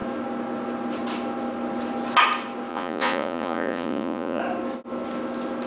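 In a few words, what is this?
MIG welder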